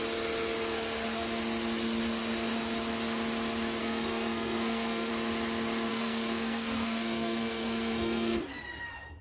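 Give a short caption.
Electric pressure washer running, its motor and pump humming under the hiss of the spray jet on the tiles.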